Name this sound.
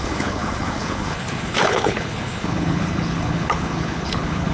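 firewood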